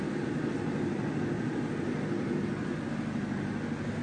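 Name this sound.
generator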